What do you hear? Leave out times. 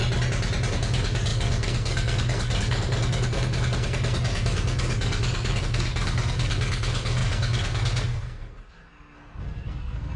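Harley-Davidson V-twin motorcycle engine running steadily as the bike is brought into the garage.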